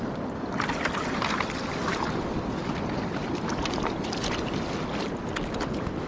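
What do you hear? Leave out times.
Steady rush of a fast-flowing river current, with wind noise on the microphone and scattered short, sharp sounds on top.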